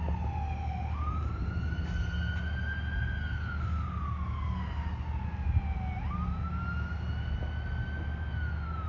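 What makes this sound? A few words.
siren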